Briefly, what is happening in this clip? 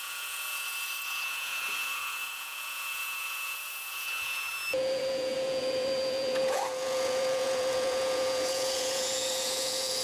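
Axminster AW1950B bandsaw running while a pine block is cut to shape.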